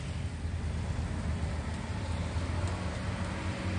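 Steady low rumble with an even hiss over it, and a faint click about three seconds in.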